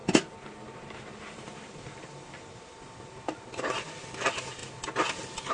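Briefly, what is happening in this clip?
A metal spoon scraping and clinking against an aluminium pressure cooker as split chickpeas are stirred into the fried masala.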